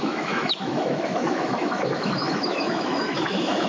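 Birds chirping over a steady wash of background noise, with one sharp click about three quarters of a second in.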